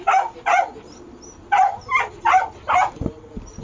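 A dog barking repeatedly: about six sharp barks, two near the start, then a pause, then a run of four.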